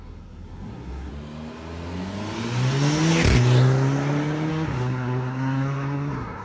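Volkswagen 4Motion car with a DSG gearbox accelerating hard past. The engine note rises, drops sharply at quick gear changes about three and four and a half seconds in, and rises again. It is loudest as the car goes by, then fades as it pulls away.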